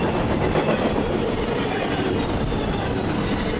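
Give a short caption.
Norfolk Southern freight cars rolling past, with wheels clicking steadily over rail joints and occasional high squeal from the wheels.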